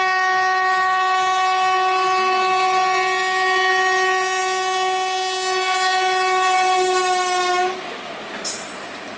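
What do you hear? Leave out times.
Indian Railways WAP-4 electric locomotive's horn sounding three long blasts.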